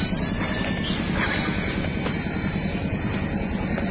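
Exceed toy helicopter's small electric motors and rotors running in flight, a steady high-pitched whine that drifts slightly up and down in pitch as the throttle shifts.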